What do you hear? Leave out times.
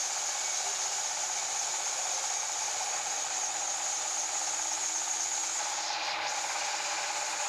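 Sawmill band saw running steadily and cutting lengthwise through a coconut palm log on its carriage: a loud, unbroken machine noise with a steady high whine.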